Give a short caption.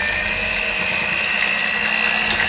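Electric hand mixer running steadily, its beaters churning through cooked chicken breast and cream sauce in a slow cooker's crock to shred the meat. The motor gives a constant high whine.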